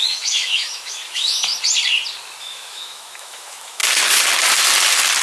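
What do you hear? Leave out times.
Small birds chirping, many short high calls.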